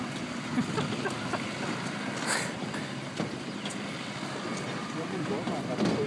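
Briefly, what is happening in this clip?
Footsteps and light knocks on the steel deck plates of a suspension footbridge over a steady outdoor background.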